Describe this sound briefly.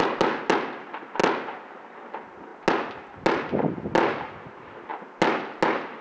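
Fireworks display.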